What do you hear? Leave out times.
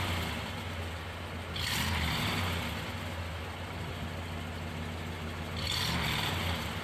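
The 455 cubic-inch Rocket V8 of a 1971 Oldsmobile 442 W-30 idling through its true dual exhaust, blipped to short revs several times and settling back to idle after each.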